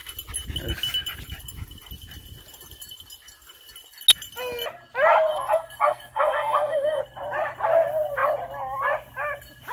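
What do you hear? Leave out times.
A pack of beagles baying as they run a rabbit.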